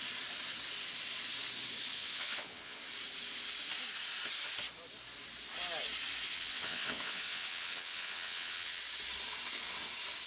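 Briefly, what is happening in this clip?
Plasma cutter hissing steadily as it cuts through the sheet steel of a pickup bed's wheel well, with a few short breaks where the arc stops and starts again.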